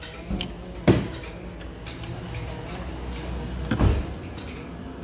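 A few sharp knocks of hard parts being handled, the loudest about half a second in and a quick double knock about three and a half seconds in, over a steady low background.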